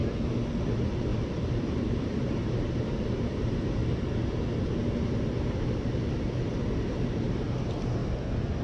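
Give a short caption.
Steady rushing roar of water pouring through a dam's open spillway gates, with a low steady hum underneath.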